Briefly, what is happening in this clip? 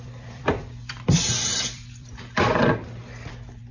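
Pancake batter sloshing and sputtering in a plastic squeeze bottle as it is shaken and squeezed.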